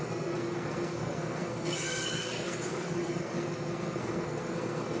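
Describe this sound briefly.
Butcher's meat band saw running, a steady motor hum and blade whir.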